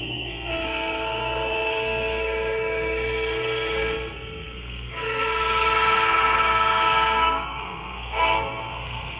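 Simulated multi-chime diesel horn from the Quantum Sound decoder of an HO-scale Atlas EMD SDP35, played through the model's small onboard speaker. It sounds two long blasts, a short one, then a fourth long blast starting near the end: the long-long-short-long grade-crossing signal.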